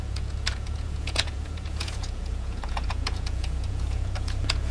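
Typing on a computer keyboard: irregular, scattered keystrokes over a steady low hum.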